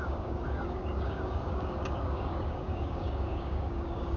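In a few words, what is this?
bird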